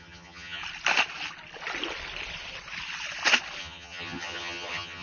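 Water splashing and sloshing as a cast net is worked through shallow muddy water, with two sharp splashes, one about a second in and one near three and a half seconds in.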